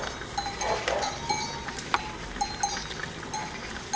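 Bells on a herd of cows and goats clanking irregularly as the herd walks, with one sharp knock about two seconds in.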